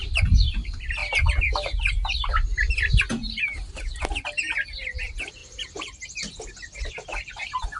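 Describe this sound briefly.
A mixed flock of young backyard chickens clucking softly, many short calls overlapping steadily. A few low thumps come through.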